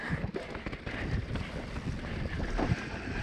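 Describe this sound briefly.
Santa Cruz Nomad mountain bike ridden fast down dirt singletrack: tyres rolling over hardpack and leaf litter, the bike rattling and knocking over bumps and rocks, with wind rushing on the microphone.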